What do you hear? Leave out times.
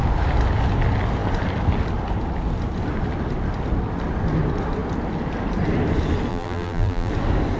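Wind noise on the camera microphone as a 2018 Trek Fuel EX 7 mountain bike rolls along a grass and dirt trail.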